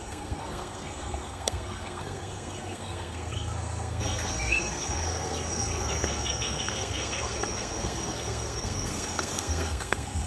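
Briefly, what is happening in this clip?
Insects calling.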